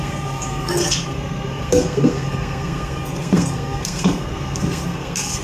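Hot water poured from a kettle into a pan of browned flour, then worked in with a wire whisk: wet squelching and a few scattered clicks of the whisk against the pan, over a steady low hum.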